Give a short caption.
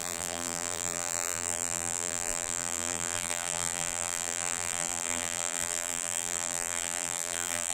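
Egg halwa sizzling in ghee in a frying pan, stirred with a silicone spatula; the halwa has started to release its ghee, the sign it is nearly done.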